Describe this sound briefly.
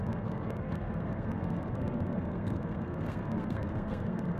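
Steady road and engine noise inside a moving car's cabin, a dense rumble with a few short rising chirps over it.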